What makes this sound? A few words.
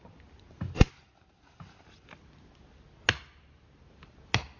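breaking branches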